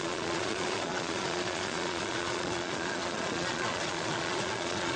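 Boat motor idling, a steady, even hum with one faint held tone.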